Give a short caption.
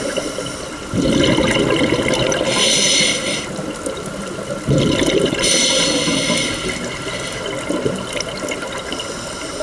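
Scuba diver's breathing heard underwater through the camera housing.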